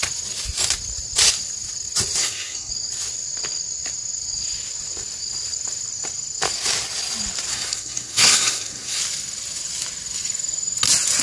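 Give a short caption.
Irregular sharp strikes of a machete chopping at bamboo and undergrowth.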